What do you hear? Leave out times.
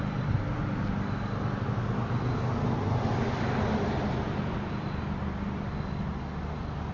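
A steady engine hum from an unseen vehicle.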